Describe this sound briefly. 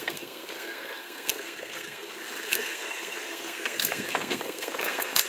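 Troy-Bilt Revolution Quiet Cut 18-inch manual reel mower being pushed across a lawn, its spinning reel blades whirring and cutting grass with many sharp clicks.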